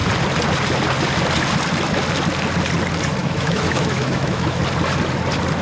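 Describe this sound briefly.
Steady hum of a fishing boat's engine running under way, with water washing and sloshing along the hull.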